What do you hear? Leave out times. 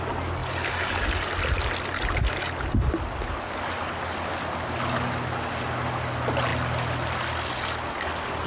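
Shallow river running steadily.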